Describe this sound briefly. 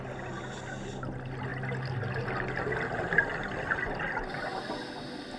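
Underwater rushing and bubbling water heard through a camera housing on a scuba dive.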